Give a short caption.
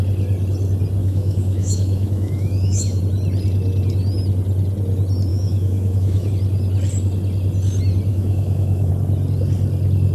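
A steady low hum with a rumbling haze beneath, and scattered short high bird chirps and whistles over it throughout.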